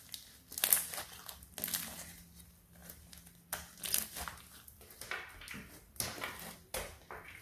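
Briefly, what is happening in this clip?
Glitter slime with small beads mixed in, squished, folded and pressed by hand.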